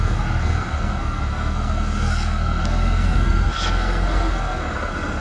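Off-road trial 4x4's engine running under load as the vehicle crawls up out of a hole onto a dirt mound: a steady low rumble that grows louder toward the middle, then eases a little.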